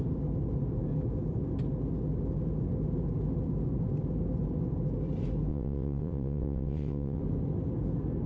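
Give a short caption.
Airbus A321 cabin noise in flight: a steady, loud drone of engines and airflow, heaviest in the low range.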